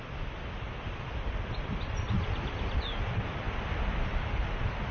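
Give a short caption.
Shearing handpiece running and cutting alpaca fleece, with low knocks from handling.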